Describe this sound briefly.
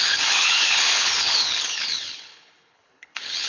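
Corded electric drill whining as its bit bores into plywood.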